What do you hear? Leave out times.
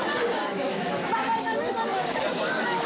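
Many children's voices chattering over one another in a large, echoing hall.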